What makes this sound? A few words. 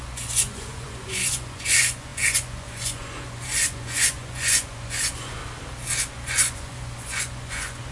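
razor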